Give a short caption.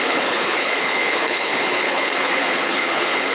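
Badminton rally: four sharp racket strikes on the shuttlecock.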